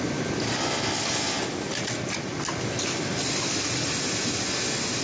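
Industrial sewing machines running on a garment workshop floor, including a Juki MF-7923D coverstitch hemming machine. It is a steady mechanical drone with a few sharp clicks around the middle and a steady hiss in the second half.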